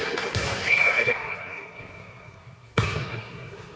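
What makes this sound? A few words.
volleyball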